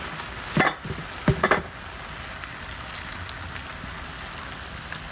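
Whole shrimp sizzling steadily as they dry-roast in a pan over a burner, still in a little of their own liquid before any oil goes in. Two short knocks come within the first two seconds.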